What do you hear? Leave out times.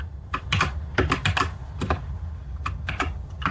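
Computer keyboard being typed on.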